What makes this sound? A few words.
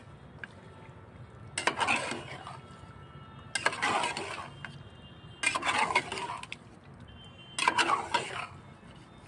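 spatula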